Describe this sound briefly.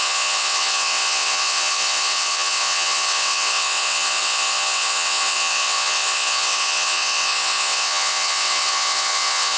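Wood lathe running steadily with a constant whir as it spins a turned pepper mill piece.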